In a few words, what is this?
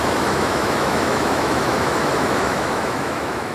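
noise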